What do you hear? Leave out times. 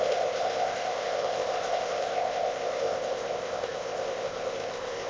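O scale model train running on three-rail track, its freight cars rolling past: a steady rumbling hum with a few faint clicks.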